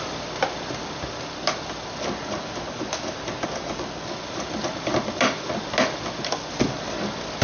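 Light clicks and ticks of a screwdriver turning a small screw out of an Acer AspireRevo nettop's plastic case. A few sharper clicks come in the second half.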